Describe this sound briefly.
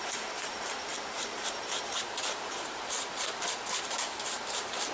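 Hands rubbing and pressing paper on a newspaper paper mache figure.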